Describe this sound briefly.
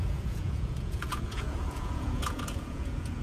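Steady low rumble of road traffic.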